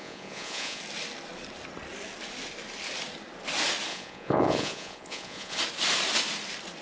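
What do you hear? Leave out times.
Fish being handled and tossed in breadcrumbs in a plastic freezer bag.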